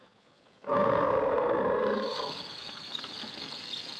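Alligator roaring, twice: a short roar that stops just under half a second in, then a louder one about a second in that slowly fades into a lower, noisier tail.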